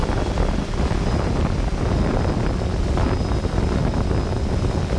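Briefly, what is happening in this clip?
Quadcopter drone's electric motors and propellers buzzing close to the camera mounted on it, with wind noise on the microphone.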